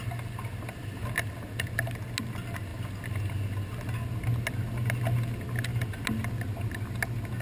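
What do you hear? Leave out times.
Raindrops ticking irregularly on the camera housing.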